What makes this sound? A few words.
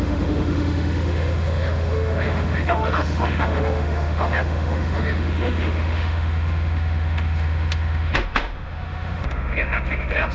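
car engine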